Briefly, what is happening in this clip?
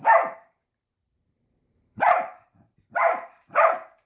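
Dachshund barking in short groups of two or three barks.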